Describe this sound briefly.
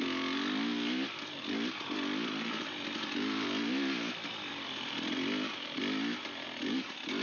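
Husqvarna TX300i 300 cc two-stroke enduro motorcycle engine worked hard on and off the throttle.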